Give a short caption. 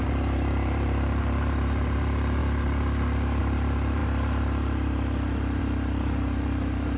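Quad bike (ATV) engine running steadily as the bike drives across a grass field, loud and close.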